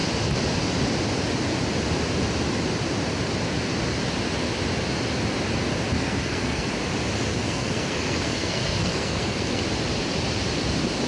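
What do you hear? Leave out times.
Ocean surf breaking on a sandy beach, a steady wash of noise that swells now and then as waves come in.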